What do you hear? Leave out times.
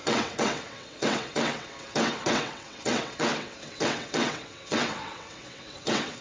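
Hammer striking a ring bent from 3/8-inch round steel rod, held in a bench vise, opening it out to the right circumference.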